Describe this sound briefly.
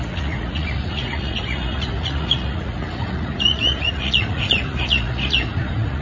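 A bird calling from the lakeside trees: a few scattered short high calls.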